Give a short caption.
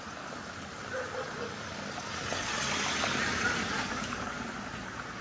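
A large SUV driving slowly past close by over cobblestones.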